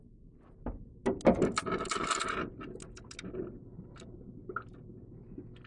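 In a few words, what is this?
water dispenser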